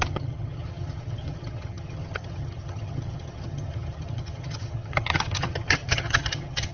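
Light plastic clicks and taps of a plastic leaf-shaped feeding dish and a food packet being handled while powdered food is poured in, with a quick run of clicks near the end as the dish is set back on its suction-cup holder. A steady low hum runs underneath.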